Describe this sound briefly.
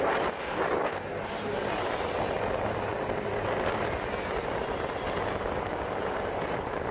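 Wind rushing over the microphone, with engine and road noise from a motorbike riding through city traffic.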